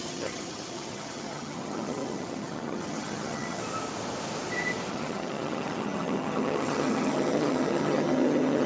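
Steady rumble and road noise of a slowly moving vehicle, growing louder over the last few seconds, with a faint hum that slowly rises in pitch near the end.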